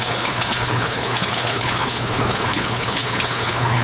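WECO cranberry sorting machine running: a steady hum under a loud, dense rushing noise with fine ticking through it, unchanging throughout.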